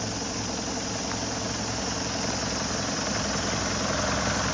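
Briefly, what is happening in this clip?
Nissan Civilian minibus's diesel engine idling steadily.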